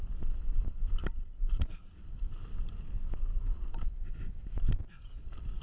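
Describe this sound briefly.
Mountain bike ridden fast down a dirt trail with jumps: wind buffets the microphone over the sound of the tyres on dirt. There are sharp knocks and rattles from the bike over bumps and landings.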